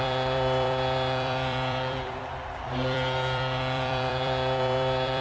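Toronto Blue Jays home run horn, a deep ship-style stadium horn, sounding two long steady blasts: the first stops a little over two seconds in, and the second starts about a second later and holds to the end.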